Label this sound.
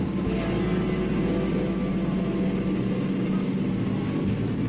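train engine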